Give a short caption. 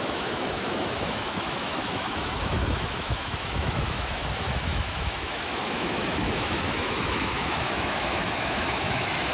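Steady rushing roar of Victoria Falls, water plunging into the gorge.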